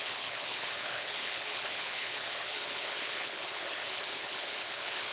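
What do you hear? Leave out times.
A few faint clicks.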